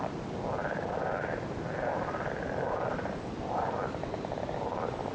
Zenkino (Зенькино) Village, Moscow district, Russian Federation. - Toads in a swamp #9
Near the village there is a swamp that hidden in the tall grass. Toads call on a background of a distant busy road.
Recorded with the XY misc of Zoom H5 recorder by hand.